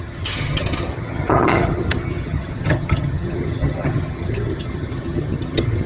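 Light metal clinks and knocks as the steel side frame of a copier fuser unit is handled and lifted off by hand, with one louder knock about one and a half seconds in.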